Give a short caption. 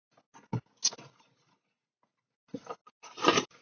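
A paper envelope being torn open and handled.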